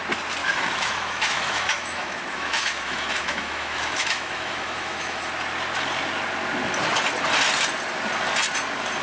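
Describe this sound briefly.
LKT 80 forestry skidder's diesel engine running as the machine drives along the muddy trail, with repeated clanks and rattles.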